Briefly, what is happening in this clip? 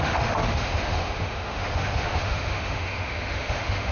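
Class 47 diesel locomotive's Sulzer twelve-cylinder engine working hard as it pulls a train away into the distance, its low drone and the rattle of the wheels fading steadily.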